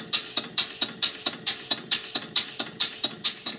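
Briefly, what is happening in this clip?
Vertical model steam engine running in, with a quick, even beat of exhaust and valve-gear strokes.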